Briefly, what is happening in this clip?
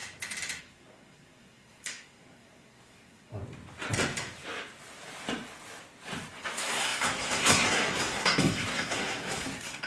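Hand chain of a chain-fall hoist being pulled, the steel links clinking and rattling in short spurts.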